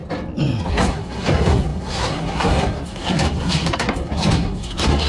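Scrap metal scraping and clanking in repeated knocks as a piece is shoved and wedged into a packed load of scrap.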